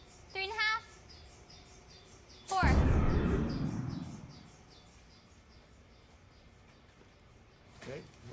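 High-voltage capacitor discharge firing a plasma experiment: a sudden loud bang about three seconds in, dying away over the next two seconds.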